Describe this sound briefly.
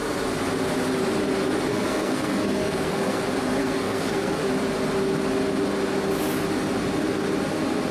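Old Schlieren traction elevator.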